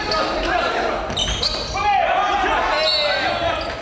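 Basketball bouncing on a hardwood gym court amid players' voices calling out, all echoing in a large hall.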